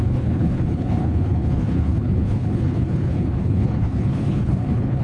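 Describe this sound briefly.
Cabin noise of a Boeing 787-10 on its takeoff roll and initial climb: a steady engine roar under takeoff thrust with a couple of steady hums.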